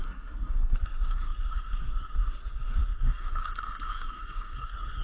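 Wind buffeting the action camera's microphone on a kayak at sea, with water sloshing against the hull. A steady thin whine runs underneath, with a few light clicks.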